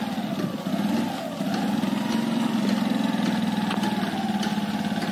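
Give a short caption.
Motorcycle engine running as the bike is ridden slowly under a load of about 300 kg of iron.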